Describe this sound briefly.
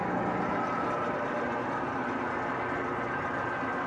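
Accurshear hydraulic power shear running.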